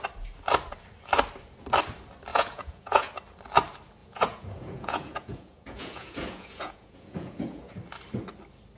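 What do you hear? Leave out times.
Chef's knife chopping fresh coriander on a plastic cutting board.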